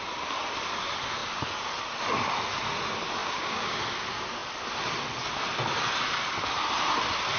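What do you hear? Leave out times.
Rapeseed pouring out in a steady stream of small round seeds, a continuous hiss with a few short clicks.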